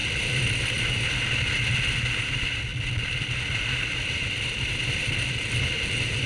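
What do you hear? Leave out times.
BMW R1200GS boxer-twin engine running at road speed under steady wind rush.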